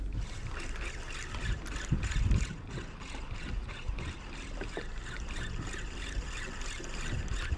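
Water splashing and trickling alongside a small boat at sea, with many small irregular splashes over a steady low rumble.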